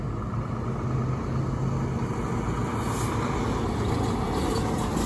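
A Volvo semi-truck pulling a trailer drives past close by, its diesel engine running with a steady low drone that grows a little louder about one and a half seconds in.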